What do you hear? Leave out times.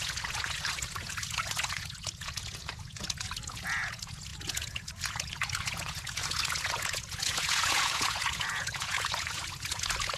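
Wet mud and shallow water splashing and squelching as fish are grabbed by hand and dropped into a metal bowl, a run of small splatters and wet clicks.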